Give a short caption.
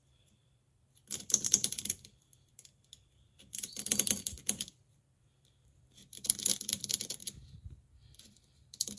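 Rapid scratching and clicking of a thin pick worked into the pins of a small plastic wiring-harness connector, scraping corrosion off its metal contacts. It comes in five short bouts with pauses between, the last the longest.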